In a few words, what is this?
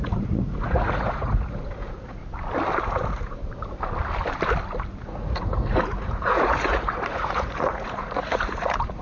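fishing reel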